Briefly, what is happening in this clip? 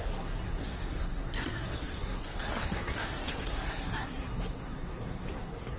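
Steady rush of moving water below the dam, with wind buffeting the microphone.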